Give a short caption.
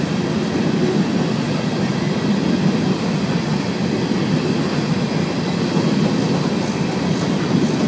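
Empty coal cars of a BNSF freight train rolling past: a steady rumble of steel wheels on rail that holds evenly throughout.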